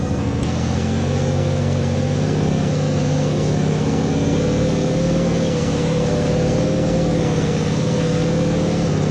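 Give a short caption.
A 4x4 jeepney's engine running under load over a rough, muddy dirt road, its pitch stepping up and down as it speeds up and slows.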